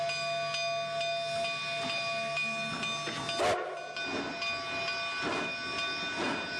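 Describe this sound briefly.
Narrow-gauge steam locomotive (D&RGW K-36 No. 487) hissing steam with steady whistling tones.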